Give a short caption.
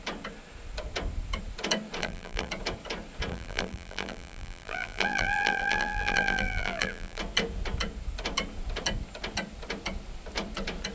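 The hand-crank height winch of a Woodland Mills HM126 portable sawmill clicks repeatedly as the saw head is lowered.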